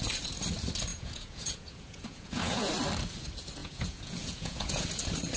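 Nylon messenger bag being handled and turned over: fabric rustling and shuffling, with light metallic clinks from its buckles and D-ring.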